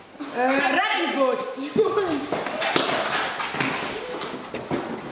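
A group of children shouting over each other, with scuffs and thumps as they drop down to sit on a concrete floor, loudest from about one and a half seconds in.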